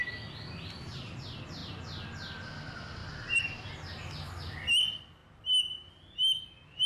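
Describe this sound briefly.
White-rumped shama singing: a varied run of loud whistles, quick slurred phrases and chatter.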